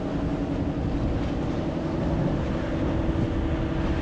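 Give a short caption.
Outrigger fishing boat's engine running steadily under way.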